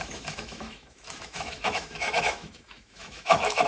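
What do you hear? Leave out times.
A knife saws through the charred crust of a bone-in ribeye on a wooden cutting board in irregular rasping strokes.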